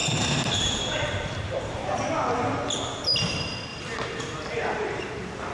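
Badminton play in a sports hall: several sharp racket hits on a shuttlecock, the loudest about three seconds in. Between the hits come short high squeaks of sports shoes on the wooden court floor, echoing in the hall.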